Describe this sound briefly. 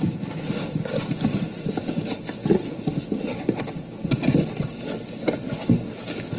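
A dog playing with an empty cardboard box on the floor.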